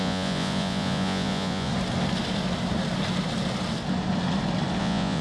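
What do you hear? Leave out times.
John Deere T670i tracked combine harvester running steadily under load while harvesting grain corn: a loud, even engine and threshing drone.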